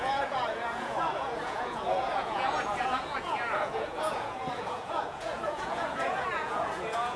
Zhongzheng N. Rd., Sanchong Dist., New Taipei City - Next market
Fruits and vegetables wholesale market
Sony Hi-MD MZ-RH1 +Sony ECM-MS907